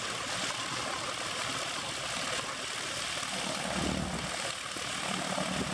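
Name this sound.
aircraft engine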